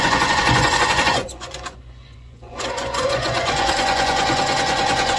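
Electric home sewing machine stitching a seam through pieced quilt-block fabric. It runs steadily for about a second and a half, stops for about a second, then runs steadily again for nearly three seconds.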